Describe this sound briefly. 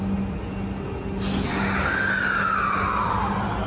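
Tokyo Metro Tozai Line train standing at an underground platform, giving a steady electrical hum.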